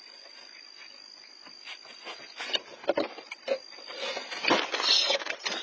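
A steady high cricket trill at first. From about two seconds in come loud, irregular scratching, knocking and scuffling inside a wooden nest box as a raccoon claws in through the entrance hole after the nesting bird.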